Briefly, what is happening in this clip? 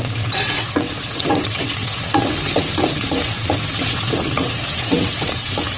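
Sliced onions sizzling as they fry in hot oil in a kadai, with a spatula scraping and clicking against the pan as they are stirred.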